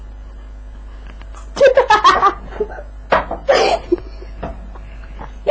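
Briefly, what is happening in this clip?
About five separate bursts of laughter.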